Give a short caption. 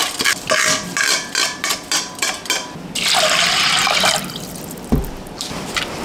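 Food sizzling as it fries in a pan, a steady hiss.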